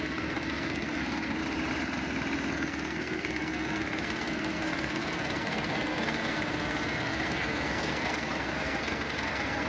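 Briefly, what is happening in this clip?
Class 37 diesel-electric locomotive with its English Electric V12 engine running as it hauls a loaded coal hopper train past.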